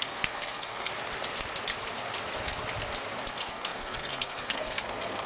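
Heavy rain beating on a wet flagstone path, a steady hiss dotted with many sharp drop impacts.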